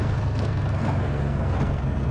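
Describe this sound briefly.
Kawasaki Teryx side-by-side's V-twin engine running at trail speed on a rocky track, its pitch rising and falling with the throttle, with scattered knocks and rattles from the rough ground.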